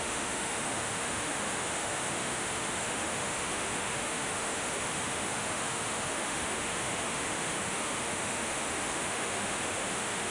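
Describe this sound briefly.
Steady rush of airflow over a camera mounted outside under the wing of a light aircraft in flight: an even hiss with no engine tone standing out.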